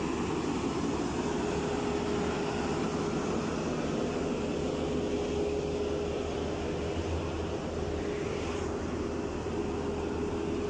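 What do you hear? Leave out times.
XCMG asphalt paver running steadily while laying asphalt, a constant engine drone with a steady whine over it.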